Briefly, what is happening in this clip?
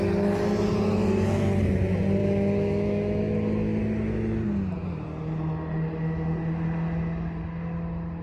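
Several Mini 1000 class race cars' 1000cc four-cylinder engines running together through a bend, their notes overlapping and shifting in pitch.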